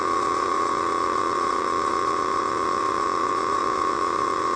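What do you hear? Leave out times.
Husky portable tire inflator's compressor running steadily, pumping up an underinflated tire. A loud, even, unchanging buzzing drone.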